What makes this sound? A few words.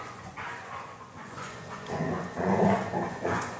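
dog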